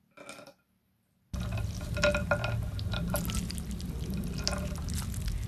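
Wet noodles lifted with chopsticks out of cold broth, the broth dripping and splashing, with light clicks against a glass dish. A steady low hum comes in about a second in.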